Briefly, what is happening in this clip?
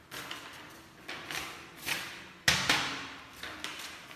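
A sheet of paper rustling and crackling as it is handled and shown, in a series of short crinkles.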